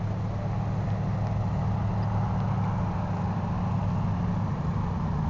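A steady low machine hum, even and unbroken.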